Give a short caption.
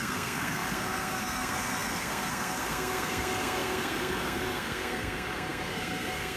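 Electric air blowers keeping an inflatable bouncy castle inflated, running with a steady whirring hum.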